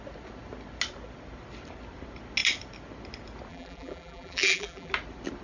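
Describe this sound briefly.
A man gulping soda straight from a can, swallowing without a pause: a string of sharp, irregular clicks from his throat and the can.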